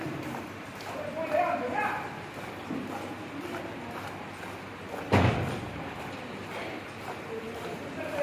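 Voices talking at intervals, and one loud thud about five and a half seconds in.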